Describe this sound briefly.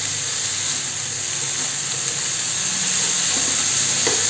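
Beef and celery sizzling in a nonstick frying pan as a stir-fry, with a plastic spatula scraping and turning the food.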